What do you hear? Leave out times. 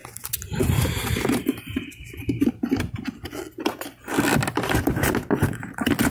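Hard plastic clicks, knocks and scrapes as a car's air filter and plastic airbox cover are worked into place by hand, coming at irregular intervals. The cover's tabs are not seating.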